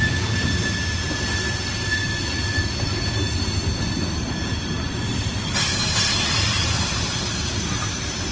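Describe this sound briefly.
Loaded coal hopper cars rolling past at close range: a steady rumble of steel wheels on rail, with high-pitched wheel squeal over it.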